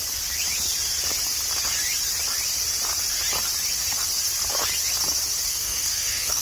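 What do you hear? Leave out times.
A steady high-pitched chorus of insects singing in the woods, with irregular footsteps crunching along a gravel path.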